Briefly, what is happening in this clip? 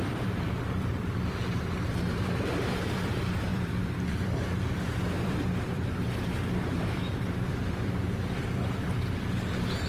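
Steady low engine drone of a Japan Coast Guard patrol ship passing close by, over wind and water noise.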